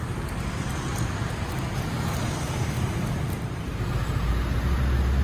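Low, steady engine rumble that grows louder about four seconds in.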